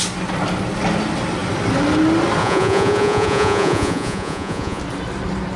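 Automated side-loader garbage truck with its engine running steadily, a short sharp hiss of air right at the start, then the engine revving up and falling back over about two seconds, from about two seconds in.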